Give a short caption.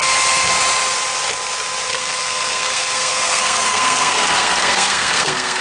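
Electric drill driving the perforated drum of a WK250 walnut washing machine.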